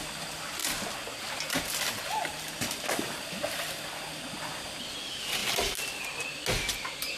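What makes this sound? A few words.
tree branches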